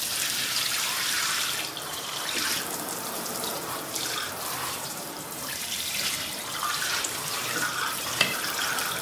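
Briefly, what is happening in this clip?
Kitchen tap running into a stainless-steel sink over plates and a glass: a steady splashing hiss of water.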